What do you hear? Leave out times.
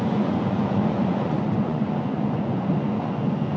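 Running noise inside the passenger cabin of an N700A Shinkansen car travelling along the line: a steady low rumble and rush.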